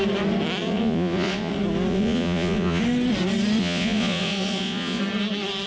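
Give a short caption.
Several 125cc two-stroke motocross bikes racing, their engines overlapping and revving up and down over and over as the riders work the throttle through the turns.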